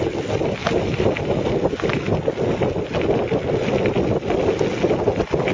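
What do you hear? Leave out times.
Tyres of a recumbent pedal quad rolling over a loose gravel road: a steady rumbling crunch with many small clicks from the stones. Wind on the microphone runs under it.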